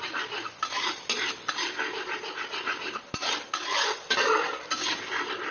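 A spatula stirring a bubbling sauce in a wok, its edge scraping and knocking irregularly against the pan over a light sizzle, with one sharp knock a little past halfway.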